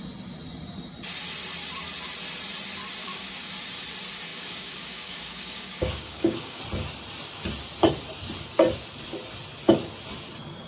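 A steady hiss for several seconds, then a wooden spoon knocking and scraping against a metal pot during stirring: about eight sharp, ringing knocks over some four seconds, the loudest near the end.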